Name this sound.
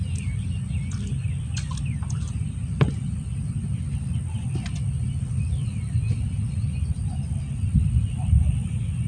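rooster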